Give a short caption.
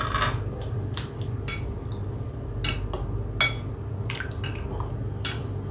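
Metal spoon clinking against a glass bowl while stirring raw chicken pieces through a milk-and-spice marinade: a handful of sharp, scattered clinks.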